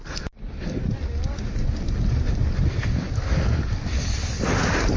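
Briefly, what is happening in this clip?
Wind rushing over a helmet camera's microphone as a mountain bike descends a rough dirt trail, with a constant clatter of chain, suspension and tyres over bumps.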